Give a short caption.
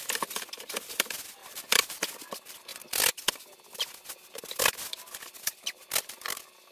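Irregular knocks, clacks and scrapes of drywall sheets being handled against the wall and fastened to the framing.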